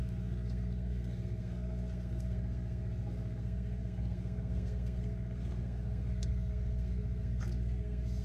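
Fishing boat's engine idling, a steady even hum that does not change, with a few faint clicks over it.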